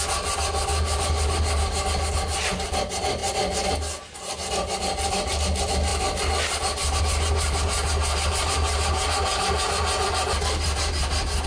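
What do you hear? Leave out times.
Hand file rasping in repeated strokes across a steel knife blade held in a vise.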